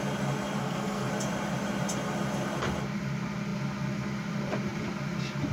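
A steady low hum, with one sharp click about two and a half seconds in and a few faint ticks.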